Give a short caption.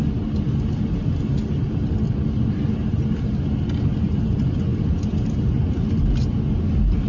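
Steady low rumble inside a jet airliner's cabin as it taxis on the ground, with the engines at idle and the wheels rolling over the taxiway.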